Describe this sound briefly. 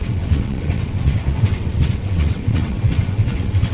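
Indian Railways LHB express train running at speed: a steady rumble of wheels on the rails with faint clickety-clack.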